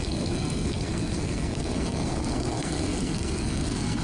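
Hot oil frying catfish pieces in a small pan over a canister camp stove: a steady low rush with faint, scattered crackles.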